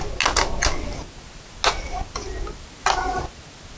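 Sharp clicks and snaps of a laptop's plastic casing being handled and prised apart: a quick cluster of about five in the first second, then single clicks about two and three seconds in.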